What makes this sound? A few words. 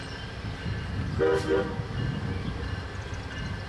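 train horn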